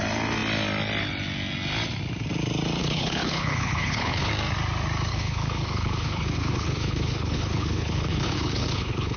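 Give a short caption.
Dirt bike engines revving up and down as a bike rides across sand dunes.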